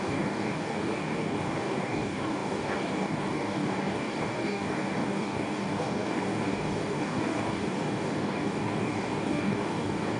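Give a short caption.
Steady hiss of gulab jamun dough balls deep-frying in a wok of oil over a gas burner, running evenly throughout with a few small clicks and ticks.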